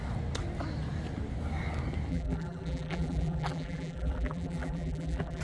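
Footsteps of slide sandals slapping on a paved walkway, a string of irregular sharp clicks over a steady low rumble.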